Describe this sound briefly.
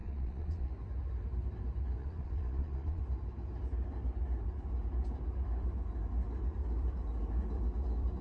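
Diesel-electric freight locomotives idling close by: a steady, deep engine rumble.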